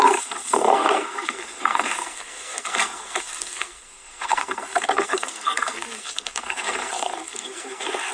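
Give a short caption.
White lions growling and snarling while feeding together on a carcass.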